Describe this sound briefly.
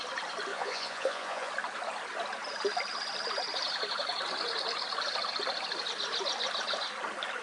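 Shallow creek water trickling steadily over rocks and snowy debris. Over it a songbird sings long runs of high, rapid trills that change pitch from phrase to phrase.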